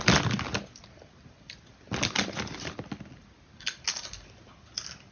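Doritos chips being crunched and chewed by mouth, in about four short bursts with pauses between them.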